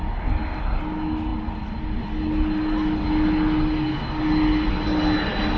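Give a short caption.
Fairchild Dornier 328JET's twin turbofan engines on approach and landing.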